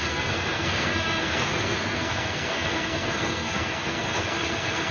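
Loaded coal train's open-top steel hopper cars rolling past: a steady rumble of steel wheels on rail.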